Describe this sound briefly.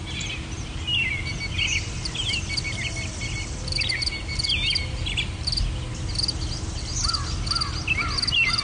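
Many birds chirping and calling in a steady stream of short chirps over a low outdoor rumble.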